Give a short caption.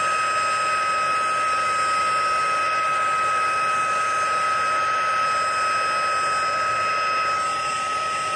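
Handheld heat gun running steadily, a fan hiss with a high, steady motor whine, blowing hot air over freshly poured resin to bring up and pop bubbles.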